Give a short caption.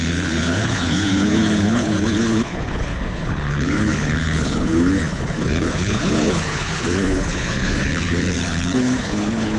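Dirt bike engine revving hard under race acceleration, its pitch climbing and dropping again and again as it shifts through the gears, over a steady rushing noise. The sound jumps abruptly a few times where the footage is cut.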